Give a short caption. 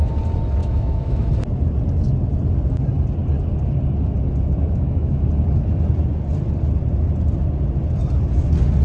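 Tour coach cabin noise while driving: a steady low rumble of engine and road noise heard from inside the bus.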